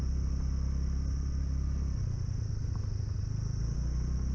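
Motorcycle engine running loudly while riding slowly on a dirt road. Its note changes for a second or so in the middle, then settles back.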